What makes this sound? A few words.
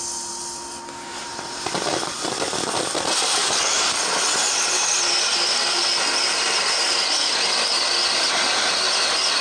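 firework fountain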